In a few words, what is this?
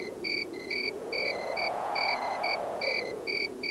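cricket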